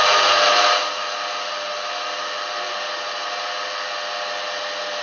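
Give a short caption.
Milling machine spindle running with an end mill taking a very light clean-up cut on a metal casting: a steady whine made of many even tones.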